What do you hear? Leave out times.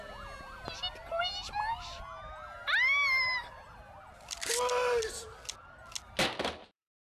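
Several police sirens wailing over one another.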